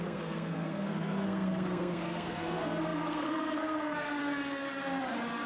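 Vanwall Vandervell 680 hypercar's naturally aspirated Gibson 4.5-litre V8 at racing speed, accelerating through a corner and passing by. The engine note climbs steadily, then drops about four and a half seconds in.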